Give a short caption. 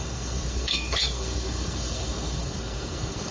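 Sharp metallic clinks of steel bolts, washers and nuts knocking against a steel hitch-mounting bracket as it is fitted by hand. About ten scattered clinks.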